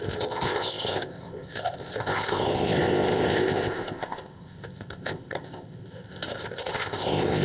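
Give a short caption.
Small single-cylinder four-stroke engine of a self-propelled cylinder lawnmower, still cold, on its first runs with a newly fitted carburettor whose idle has not yet been set.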